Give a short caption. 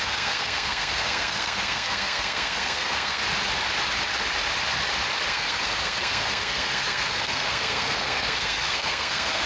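A small spring-fed stream, just risen from an underground cavity, spilling over a rock lip in a short cascade. The water makes a steady, unbroken splashing rush.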